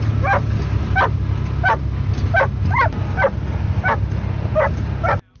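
Weimaraner barking repeatedly, about one bark every two-thirds of a second, while riding in an open vehicle whose low engine rumble runs underneath. The barking and rumble cut off abruptly near the end.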